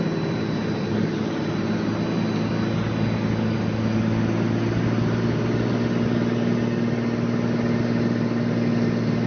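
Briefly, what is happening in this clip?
Single piston engine and propeller of a floatplane, heard from inside the cabin as a loud, steady drone through the landing.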